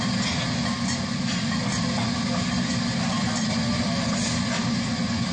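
Commercial gas wok range running with a steady low roar, a few light clicks over it.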